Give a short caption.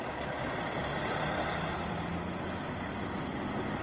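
Semi trucks driving past with their diesel engines running, while drivers blow truck-mounted train horns in three loud chord blasts, the last one shorter.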